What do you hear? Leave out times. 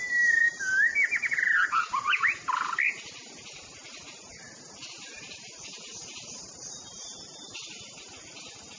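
White-rumped shama (murai batu) singing loud, fast whistled phrases in several bouts with pauses between them, over a steady high hiss.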